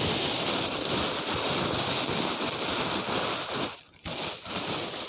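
A thin plastic bag crinkling as it is handled, gathered and smoothed by hand. The rustle runs on steadily, with a short break about four seconds in.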